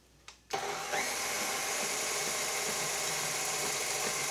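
KitchenAid stand mixer switched on: a click, then its motor starts abruptly and runs steadily with the wire whisk beating egg batter in a metal bowl.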